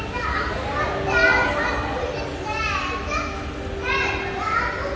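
Children's high-pitched voices talking and calling out over a steady low hum.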